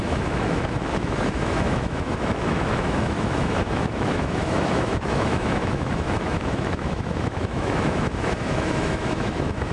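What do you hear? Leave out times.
Electric motor and propeller of a Skywalker FPV model plane droning steadily, heard from its onboard camera, with heavy wind rushing over the microphone.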